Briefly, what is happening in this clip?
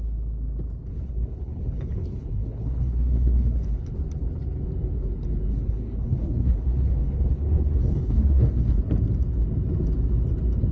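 Low, steady rumble of a car driving in city traffic, heard from inside the car.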